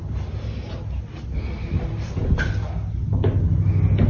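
Footsteps and small handling knocks at irregular intervals over a steady low hum, as someone walks with the camera through an empty room.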